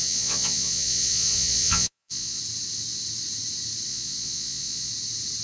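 Steady high-pitched insect drone. A few faint clicks in the first two seconds come from hands working a hose fitting loose inside a hydraulic tank.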